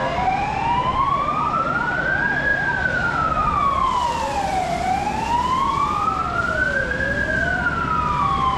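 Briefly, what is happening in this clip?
Several fire engine sirens sounding at once.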